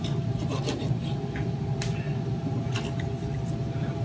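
Chef's knife slicing through cooked chicken breast on a wooden cutting board, a string of irregular soft knocks and scrapes as the blade goes through and meets the board, over a steady low hum.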